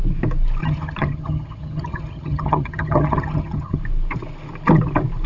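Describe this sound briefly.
Red canoe moving down a shallow river, water splashing and lapping against its hull.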